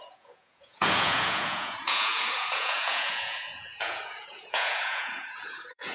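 Hockey sticks and puck cracking on an indoor ice rink: six or so sharp hits, the loudest a little over half a second in, each trailing off in the arena's long echo.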